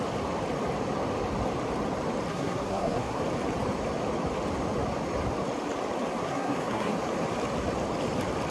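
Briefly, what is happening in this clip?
The Ganges River flowing fast past its bank: a steady, even rush of moving water.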